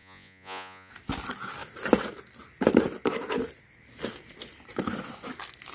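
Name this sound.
paper packaging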